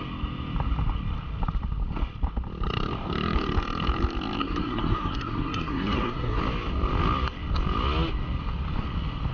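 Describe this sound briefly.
Yamaha YZ450F single-cylinder four-stroke dirt bike engine revving up and down again and again as it is ridden hard, with the pitch rising and falling through the gears.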